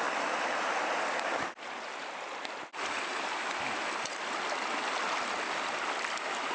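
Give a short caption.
Shallow river rapids rushing steadily.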